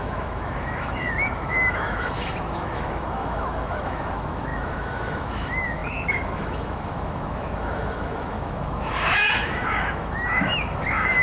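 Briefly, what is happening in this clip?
Outdoor birdsong: many small birds chirping in short, high, falling notes over a steady background hiss.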